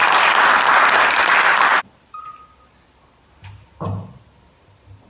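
Audience applauding, cutting off suddenly about one and a half seconds in. Then a quiet hall with a brief faint squeak and a soft low thump as the organist sits down on the wooden organ bench.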